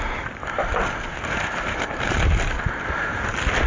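Rustling handling noise from a handheld camera being moved about, with a low rumble and a few light knocks.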